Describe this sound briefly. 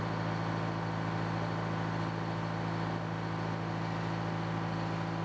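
Circular sawmill running steadily, its large head-saw blade spinning free without cutting, a constant low drone.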